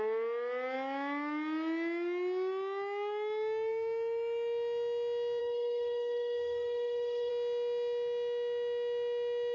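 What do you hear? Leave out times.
Pole-mounted electromechanical fire-station siren winding up.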